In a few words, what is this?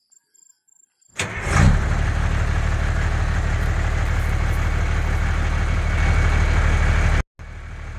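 engine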